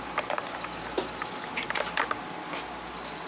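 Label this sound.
clicks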